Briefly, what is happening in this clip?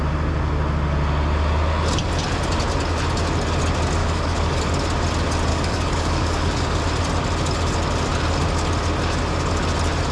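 Farm tractor engine running steadily while hauling a load of chopped corn silage.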